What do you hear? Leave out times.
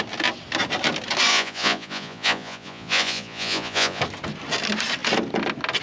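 Rigid pink foam board rubbing and scraping against the boat's hull and ribs as pieces are pushed and pressed into the floor, in a rapid, irregular run of scrapes and squeaks.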